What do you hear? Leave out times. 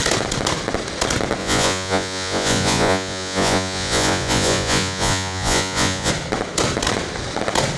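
Fireworks going off from ground racks at close range.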